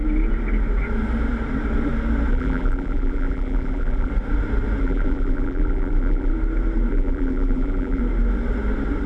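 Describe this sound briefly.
Jeep Wrangler's engine running at low, gently varying revs as the Jeep drives an off-road course, under a heavy low rumble, heard close up from the front bumper.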